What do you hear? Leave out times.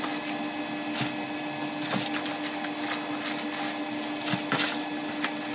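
Plastic-wrapped products being handled and set into a cardboard shipping box: scattered light knocks and rustles.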